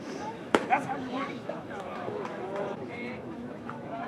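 A single sharp pop of a pitched baseball striking the catcher's leather mitt, a little under a second in, over background voices.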